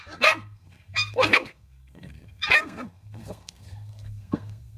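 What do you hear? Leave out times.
Boston terriers barking in rough play: about nine sharp barks, several in quick pairs.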